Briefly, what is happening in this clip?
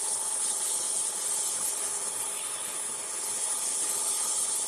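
Sanford surface grinder running with its freshly balanced wheel passing over a steel planer gauge on the magnetic chuck.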